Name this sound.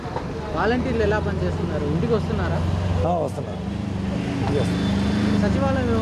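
speech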